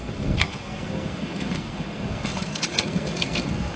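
Low rumbling handling and wind noise on the microphone, with light clicks and rattles from fishing rods and gear being carried.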